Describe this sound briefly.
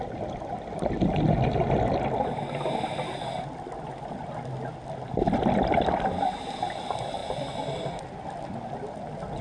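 Scuba diver breathing through a regulator, heard underwater.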